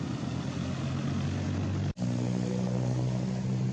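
A motor engine running steadily and loudly, with a hiss of noise over a steady hum. It cuts out for an instant about two seconds in, then carries on with the hum clearer.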